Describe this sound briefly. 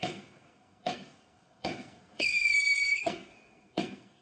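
A 100-shot consumer firework cake firing a barrage.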